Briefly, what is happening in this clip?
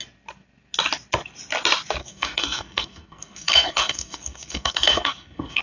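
Spoon stirring and scraping against the inside of a bowl of mayonnaise-and-cream dressing. A few light taps come first.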